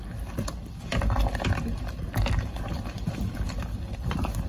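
A spatula knocking and clunking against a pot and the vegetables in it as eggplant pieces are pushed down into the sinigang broth: irregular taps, a cluster of them about a second in and a few more later.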